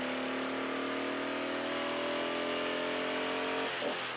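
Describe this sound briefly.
Motorcycle engine under way.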